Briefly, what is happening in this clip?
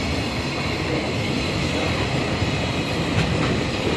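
Freight train of Koki 100-series container wagons behind a JR Freight EF210 electric locomotive, passing close by on the rails.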